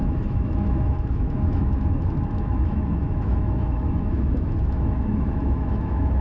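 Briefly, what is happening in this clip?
Two-axle museum tram running along the track, heard from the cab.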